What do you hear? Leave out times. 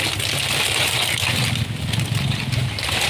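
Dry palm fronds rustling and crackling as they are handled over a crab burrow.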